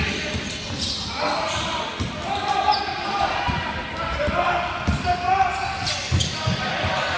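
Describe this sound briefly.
Basketball bouncing on a hardwood court during play, with repeated short knocks echoing in a large gym, over indistinct shouts and chatter from players and spectators.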